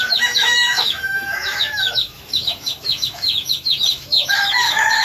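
Chickens clucking amid many quick, high chirps, with a longer held call near the end.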